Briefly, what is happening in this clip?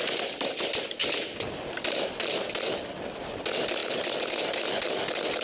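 Gunfire from a ship's deck.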